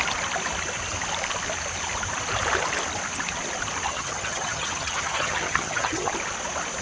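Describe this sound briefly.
River current rushing and gurgling, with a thin, steady high-pitched hum behind it.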